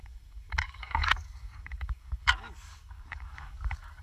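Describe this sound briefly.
Wind rumbling on the microphone, with water splashing and slapping against the side of a small boat in several short spells, and a few sharp knocks.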